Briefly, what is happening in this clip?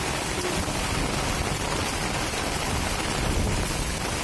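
Heavy rain pouring onto a clay-tile roof and the street around it: a steady, dense hiss that stays level throughout.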